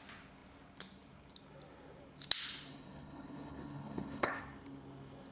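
Metal clicks and snaps from the mechanism of a Maniago-made Medici-pattern automatic (switchblade) knife being worked by hand: a few light clicks, then a sharp snap about two and a half seconds in and a second strong click a couple of seconds later.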